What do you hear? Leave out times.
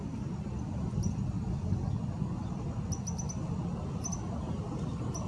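Tropical kingbird calling: scattered high, thin twittering notes.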